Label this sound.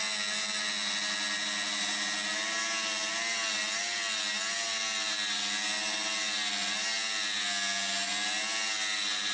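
angle grinder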